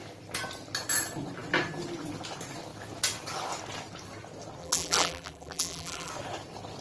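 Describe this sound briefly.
A spatula scraping and knocking against a metal kadai as a curry is stirred, in irregular strokes, over a low steady bubbling of the simmering curry.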